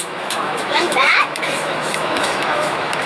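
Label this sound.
child voice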